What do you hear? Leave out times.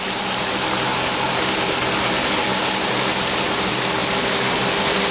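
Outboard motor of a small wooden runabout running at speed, with the hiss of spray and wind. The engine note and loudness change abruptly several times.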